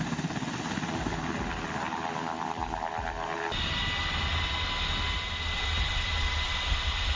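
Black Hawk helicopter running, its rotor beating in a low pulse. About three and a half seconds in, the sound cuts abruptly to a steady, high turbine whine over a deep, constant drone.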